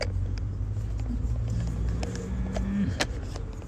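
A few sharp plastic clicks and knocks as a Caleffi DirtMag Mini magnetic filter's mesh cartridge and body are fitted back together, the loudest a little after three seconds in. Under them runs a low steady hum, with a brief steady tone that falls away near the loudest click.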